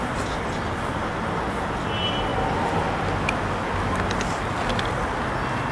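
Steady low outdoor background rumble, with a few faint clicks from cats chewing wet food.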